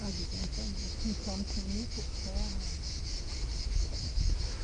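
Insects chirring steadily, a high-pitched pulsing chorus at about four pulses a second.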